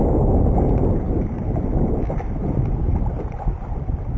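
Wind buffeting the microphone: an uneven low rumble, heaviest at first and easing a little after a second or two.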